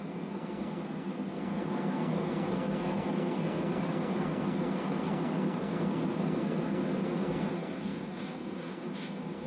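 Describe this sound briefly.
Airbrush spraying paint in repeated short hissing bursts.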